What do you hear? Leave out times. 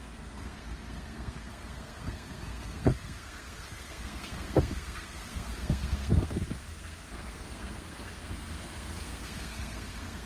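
Steady hiss of heavy rain and gusting wind from a 40–50 mph microburst, with wind buffeting the microphone in low rumbling gusts several times.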